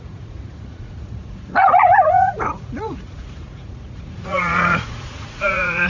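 Dogs playing, giving short yips and whines: one loud burst of cries about one and a half seconds in, then two shorter ones near the end.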